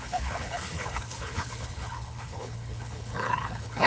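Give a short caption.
Several dogs playing and chasing one another through tall grass, giving a few short barks and noises.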